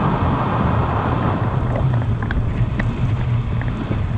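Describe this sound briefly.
Wind from paraglider flight buffeting an action camera's microphone.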